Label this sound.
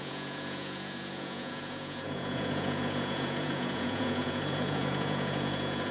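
grinder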